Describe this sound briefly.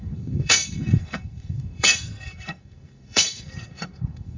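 Sledgehammer striking a hand-held steel drill bar against granite, hand-drilling a blast hole.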